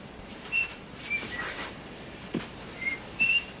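A person whistling a few short, separate notes, with a faint knock about two and a half seconds in.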